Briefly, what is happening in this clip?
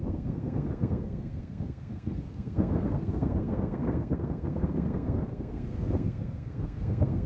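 Wind buffeting the camera microphone, a low rumbling noise that swells and eases in gusts.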